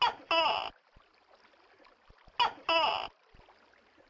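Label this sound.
gecko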